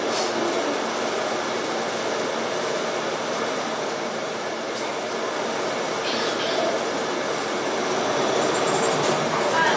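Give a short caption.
Cabin noise of a King Long KLQ6116G city bus under way.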